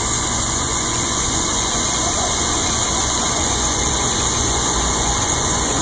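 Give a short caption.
Steady machine whir with a high hiss from a DIY laser engraver running its cooling fan and stepper motors while the laser burns.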